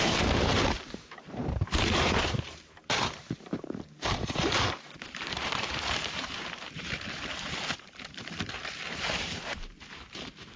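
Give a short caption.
Snow being pushed and scraped with a long-handled snow rake, in irregular crunching, swishing bursts.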